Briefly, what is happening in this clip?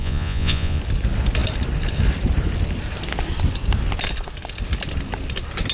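Wind buffeting the microphone as a bicycle is ridden along a bumpy dirt trail, with sharp rattles and knocks from the bike over the bumps.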